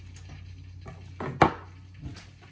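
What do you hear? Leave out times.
Metal knife scraping and clinking against a glass jar of hot pepper condiment as it is knocked out into a bowl.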